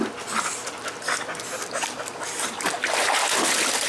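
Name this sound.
water splashing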